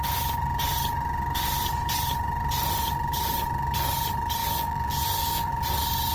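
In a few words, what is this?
airbrush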